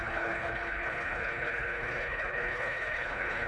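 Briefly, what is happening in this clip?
A 2008 Yamaha R6's 600 cc inline-four engine running at high revs under racing load. It is a steady, high-pitched drone whose pitch climbs slowly.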